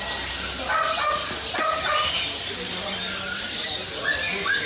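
Caged puppies yipping and barking in short calls: a few about a second in, and two short rising yips near the end.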